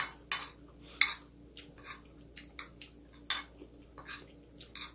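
A metal spoon scraping and clinking against a ceramic plate while rice and vegetables are scooped up: a string of short, irregular scrapes and clicks.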